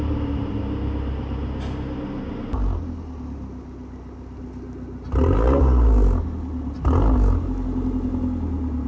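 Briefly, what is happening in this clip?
Mazdaspeed 3's turbocharged 2.3-litre four-cylinder breathing through a catted downpipe and a non-resonated Magnaflow cat-back exhaust, idling steadily.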